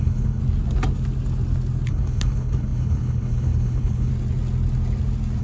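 Steady low rumble of a car's engine and its tyres on a wet road, heard from inside the cabin, with a few light ticks.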